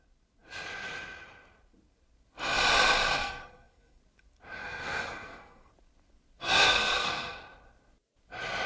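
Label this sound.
sigh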